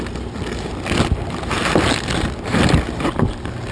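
Steady rushing noise with a low rumble, broken by sharp knocks about a second in, near two seconds, and twice near the end.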